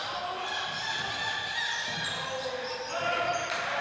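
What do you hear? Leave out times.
Live game sound from a gym: a basketball bouncing on the court amid players and spectators calling out, with no words clear, in a large echoing hall.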